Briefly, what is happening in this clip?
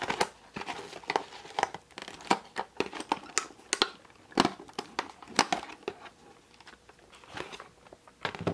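Clear plastic toy packaging crinkling and clicking as hands work a small doll accessory, a gold key-shaped comb, loose from the box insert.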